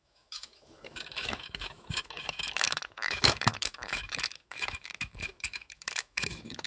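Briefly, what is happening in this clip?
Plastic LEGO bricks clattering and rattling together in a dense run of small clicks.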